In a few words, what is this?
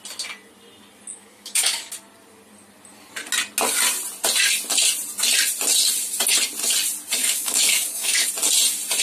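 spoon in pan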